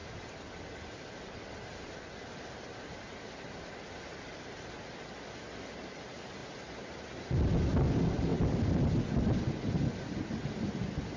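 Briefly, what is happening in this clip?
Heavy rain falling steadily.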